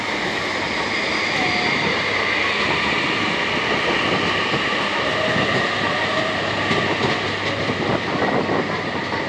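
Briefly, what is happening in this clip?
Mexico City Metro train running on its rails: a steady rumble and rattle of the wheels.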